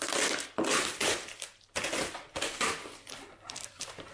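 Parcel packaging being handled and opened by hand: irregular crinkling, crushing and rustling, loudest in the first second or so.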